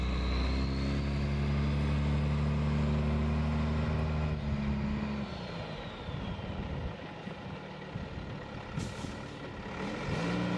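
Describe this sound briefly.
International DT466 inline-six diesel engine of a 1996 International 4900 truck running under way, its pitch stepping up and down several times as the automatic transmission shifts.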